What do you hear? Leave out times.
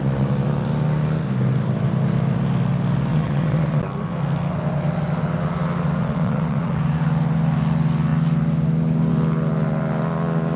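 Several small kart engines running together at race pace, their pitches overlapping and rising and falling as the karts accelerate and ease off.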